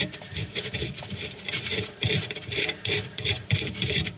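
Retaining nut being turned by gloved fingers onto the left-hand-threaded fan spindle of a NEFF fan oven: an irregular run of small scratchy metal clicks and glove rubbing.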